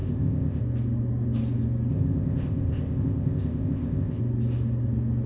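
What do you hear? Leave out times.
A steady low hum, the loudest sound throughout, with faint scattered clicks of a hand screwdriver driving screws into a board.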